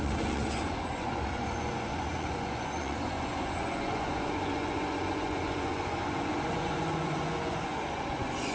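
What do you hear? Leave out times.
Garbage truck's Cummins ISL9 diesel engine running and revving up and down in slow swells as the hydraulic front lift arms are worked.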